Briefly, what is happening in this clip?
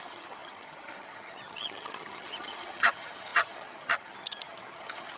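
Waterfowl calling.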